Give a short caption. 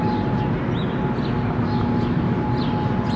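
Distant outdoor warning sirens holding a steady alert tone that fades in and out, over a steady background rumble.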